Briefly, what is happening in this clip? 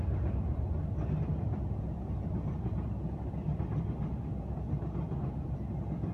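Diesel freight train passing close by.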